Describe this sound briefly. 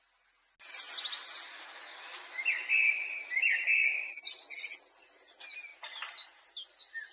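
Male common blackbird singing: separate phrases of low fluty warbling, each running into a high, squeaky twitter.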